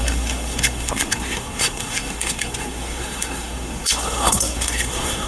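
Light clicks and taps from a radio circuit board and its plastic housing being picked up and turned over in the hands, with a few louder clicks about four to four and a half seconds in, over a faint steady hum.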